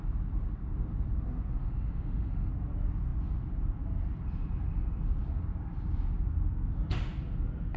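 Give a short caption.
Steady low background rumble.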